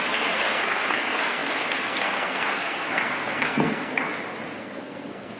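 Audience applauding, fading away over the last two seconds.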